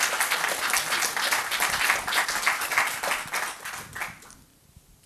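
Audience applauding, dying away about four and a half seconds in.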